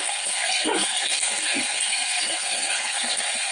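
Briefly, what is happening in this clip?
Cauliflower and potato pakoras deep-frying in hot oil in a kadai, a steady fine sizzle.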